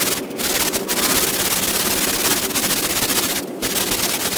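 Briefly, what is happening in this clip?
A strip of fine sandpaper drawn back and forth around the crank pin of a Honda GX340 crankshaft, polishing the journal. It is a steady scratchy rasp, broken by about five brief pauses between strokes.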